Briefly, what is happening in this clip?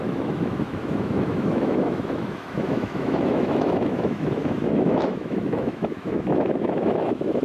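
Wind buffeting the microphone, a noisy rush that rises and falls in gusts, with two short lulls.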